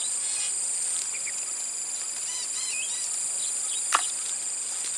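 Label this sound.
insects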